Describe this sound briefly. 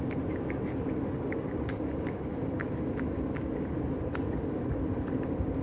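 Cat licking Churu paste from a small dish.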